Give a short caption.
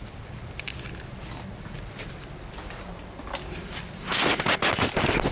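Scattered sharp clicks.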